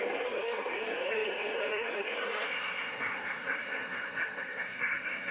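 O gauge model articulated steam locomotive running, its onboard speaker playing steady steam-engine running sounds, with a steady low tone from about half a second to two and a half seconds in.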